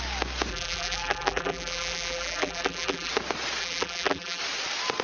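Fireworks going off: a steady crackle of sparks punctuated by many sharp pops, with a few brief whistling tones rising and falling through it.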